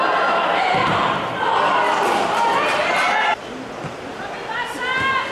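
Several voices shouting and calling out over each other on a football pitch, with a couple of thuds. The sound cuts off suddenly about three and a half seconds in, then single shouted calls follow.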